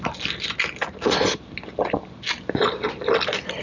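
Close-miked eating of sauce-coated shrimp: a bite, then wet chewing and smacking, with sharp clicks and crunches coming at uneven intervals.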